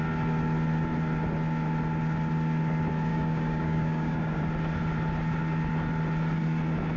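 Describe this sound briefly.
Outboard motor of a small passenger boat running steadily at speed: a loud, constant engine drone at one unchanging pitch over a rush of noise.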